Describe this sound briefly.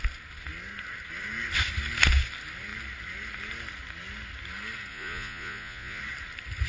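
Arctic Cat M8 snowmobile's two-stroke engine running in deep powder, its pitch rising and falling over and over as the throttle is worked, with steady wind and track noise.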